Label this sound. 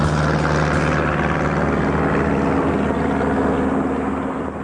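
airplane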